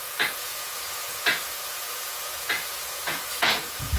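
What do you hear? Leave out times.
Sofrito of onion, garlic and parsley sizzling steadily in a frying pan.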